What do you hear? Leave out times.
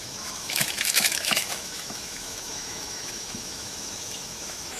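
Dry onion skin crackling as it is peeled away with a knife, mixed with a knife cutting fresh greens on a cutting board.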